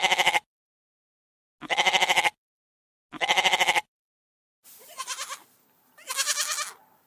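Black-headed sheep bleating five times, short quavering bleats about a second and a half apart, the last two softer.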